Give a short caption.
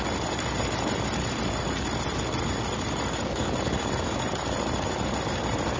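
A steel hand file rasping in quick, even back-and-forth strokes across the claw of a steel claw hammer head held in a vise.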